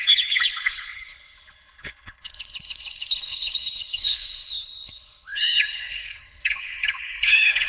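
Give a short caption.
Songbirds singing.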